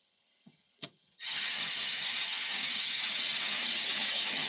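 Cordless electric ratchet running steadily, driving a screw into the plastic lower dash trim panel, starting about one and a half seconds in after a few light clicks.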